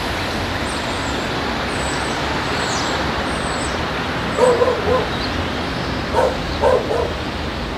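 A dog barking in two short bouts, about four seconds in and again a couple of seconds later, over steady outdoor ambience, with a few faint high bird chirps earlier on.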